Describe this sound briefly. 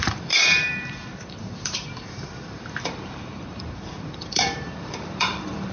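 Hammered metal cooking pot clinking and knocking as marinated chicken pieces are set into it one at a time.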